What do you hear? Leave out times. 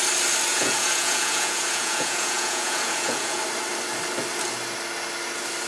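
Wood lathe running with a steady hum while a gouge cuts a small Macassar ebony spindle.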